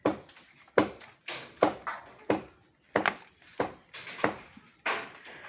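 A blade chopping into a thick tree branch in repeated sharp strikes, about nine of them, roughly one every half second or so. The cut through the branch is nearly done.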